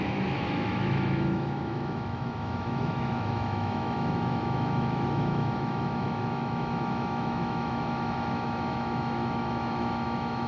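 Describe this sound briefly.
Air conditioner running: the compressor and fan motor give a steady, loud hum with several steady tones.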